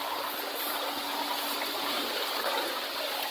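Steady, even rushing hiss of moving water, like a stream or surf washing, with no pauses or distinct strokes.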